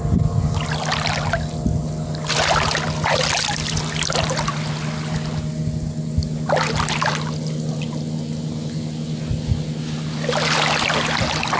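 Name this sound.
wading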